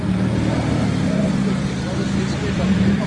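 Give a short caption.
Mercedes-Benz SLK's engine running at low, steady revs as the car pulls away slowly, a steady low drone. People's voices sound over it.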